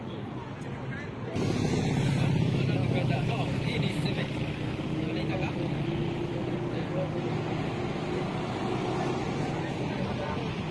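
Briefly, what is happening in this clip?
Rally cars driving past at speed, engines revving up and down through gear changes, with spectators' voices.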